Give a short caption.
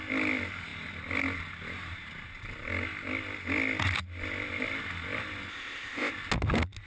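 KTM 350 XC-F four-stroke single-cylinder dirt bike engine running hard on a forest single track, the revs rising and falling with the throttle. Sharp knocks and clatter from the bike over rough ground come through at intervals.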